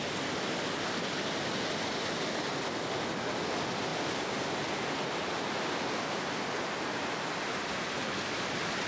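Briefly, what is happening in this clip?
Ocean surf breaking and washing on the shore: a steady rush of waves that swells a little now and then.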